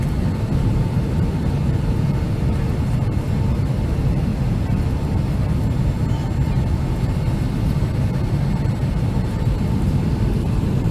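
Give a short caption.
Steady in-cabin roar of a Boeing 757-200 on approach, heard from a window seat beside the wing: the drone of its Rolls-Royce RB211 turbofans blended with airflow noise over the fuselage, with a faint steady hum on top.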